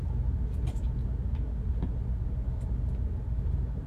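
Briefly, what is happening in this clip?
Steady low background hum, with a few faint clicks and taps as sports cards in plastic holders are handled on the table.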